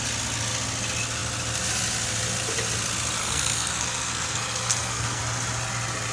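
Truck diesel engine idling steadily with a low, even hum.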